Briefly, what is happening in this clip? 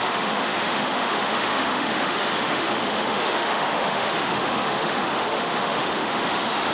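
An RS-25 liquid-fuelled rocket engine firing on a test stand: a deep, steady rushing noise.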